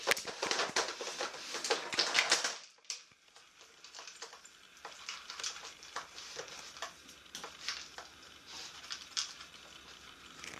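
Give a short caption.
Hard plastic of a dog treat puzzle clattering and clicking as a dog noses and paws at it, knocking its drawers and loose plastic pieces against the floor. The knocks come in irregular runs.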